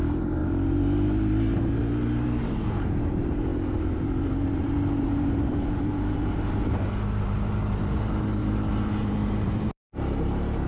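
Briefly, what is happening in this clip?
Motor vehicle engine running steadily while driving slowly up a rough, bumpy track.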